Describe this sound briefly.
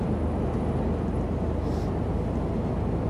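Inside the cab of a Mercedes-Benz truck cruising on the motorway: a steady drone of the diesel engine with tyre and road noise, holding a low engine hum throughout.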